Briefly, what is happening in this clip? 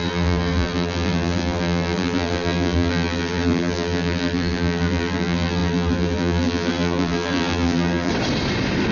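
Freight train cars rolling past, their steel wheels clacking over the rail joints with a faint high wheel squeal.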